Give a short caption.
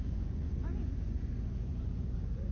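Steady low rumble of a river paddle boat's engine running underway, with wind buffeting the microphone.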